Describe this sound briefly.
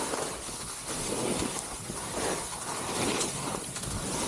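Touring skis sliding and scraping over wind-packed snow on a fast downhill run, the noise swelling and easing with each turn, mixed with wind rushing over the helmet-mounted microphone.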